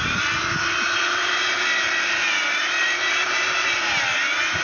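Electric chainsaw-chain sharpener's motor and grinding wheel switching on and whining up to speed, then running steadily. Its pitch sags briefly twice as the wheel is pressed into a chain tooth.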